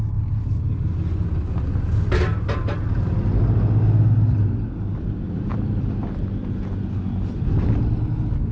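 Vehicle engine running steadily with a low hum, louder for a moment about three and a half seconds in. A sharp metal click right at the start and a short high-pitched squeak about two seconds in.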